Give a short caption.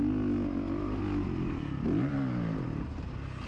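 Dirt bike engine heard from on the bike as it is ridden hard around a motocross track, its pitch repeatedly climbing under throttle and dropping at gear changes and roll-offs.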